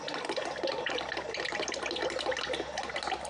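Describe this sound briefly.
Engine oil pouring out of a drain-plug hole of the Acura NSX's dry-sump lubrication system and splashing into the funnel of a standing oil drain.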